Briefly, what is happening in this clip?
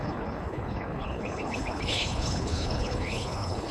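Several wild birds calling over steady wind noise: short whistled notes sweeping up and down, and quick runs of chirps.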